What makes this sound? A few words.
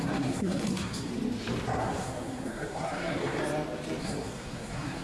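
microphone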